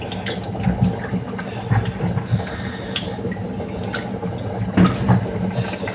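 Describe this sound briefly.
Pot of thick Nigerian tomato stew simmering, with quiet, irregular soft plops and pops as bubbles break the oily surface, over a faint steady hum.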